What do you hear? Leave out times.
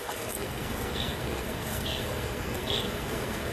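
Wild turkey poults peeping.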